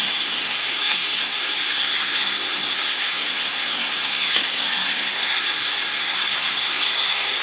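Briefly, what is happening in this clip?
Battery-powered automatic can opener running around a can: a steady motor whir with a few sharp clicks.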